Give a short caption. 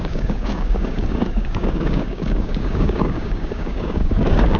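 Wind buffeting the microphone over a clatter of knocks and crunches from a mountain bike's tyres and frame on a rough, stony descent.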